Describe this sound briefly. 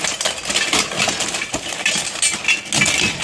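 Steel plate armor clanking and scraping as two armored fighters grapple, with many irregular sharp metallic knocks.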